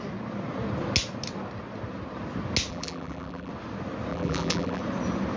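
Sharp metallic clicks from a hammer-fired, Glock-pattern pistol in 7.62x25mm Tokarev as its parts are worked by hand: about five clicks, mostly in quick pairs about a second and a half apart, over a steady background hum.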